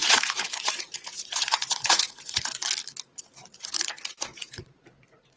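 Plastic cello-pack wrapper of a basketball trading-card pack being torn open and crinkled by hand. A dense crackle lasts about three seconds, thins to scattered crinkles that die away near five seconds, and one short crinkle comes just before the end.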